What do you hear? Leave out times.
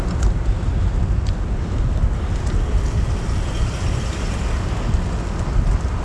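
Wind buffeting the microphone over a steady low rumble of a vehicle on the move.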